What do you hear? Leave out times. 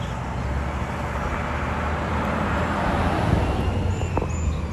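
Garbage truck's diesel engine running as it approaches, a steady low hum.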